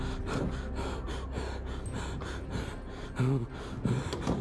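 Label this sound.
breathing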